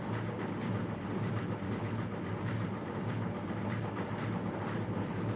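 Washing machine running: a steady, noisy mechanical churn with a low hum underneath.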